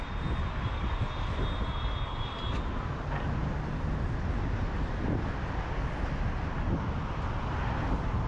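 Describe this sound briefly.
Gale-force wind blowing hard across the microphone.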